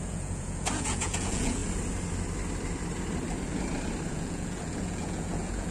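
Diesel engine of a crane truck running steadily, with a brief rattling clatter about half a second in.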